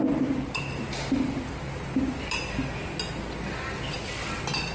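Metal spoons knocking and clinking against ceramic plates as people eat, with a few sharp clinks that ring briefly among duller knocks. The loudest knock comes right at the start.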